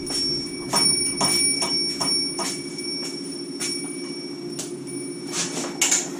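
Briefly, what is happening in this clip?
Desktop PC cooling fan running noisily: a steady low drone with an irregular ticking rattle and a thin high whine over it, the fan noise that brought the PC in for repair.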